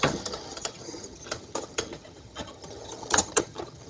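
Scattered light clicks and taps of spade connectors and wires being moved from an old oven thermostat-and-switch unit onto a new one, with two sharper clicks about three and a half seconds in.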